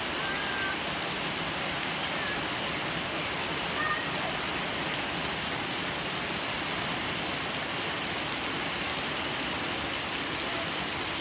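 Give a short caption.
Heavy rain falling steadily, an even hiss of downpour on the gravel yard and trees.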